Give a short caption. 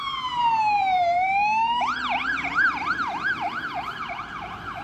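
Scania P360 fire engine leaving on an emergency call.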